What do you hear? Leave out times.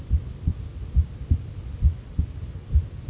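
A woman's heartbeat heard through a stethoscope chestpiece pressed on her skin: steady, evenly spaced low thumps over a faint low hum.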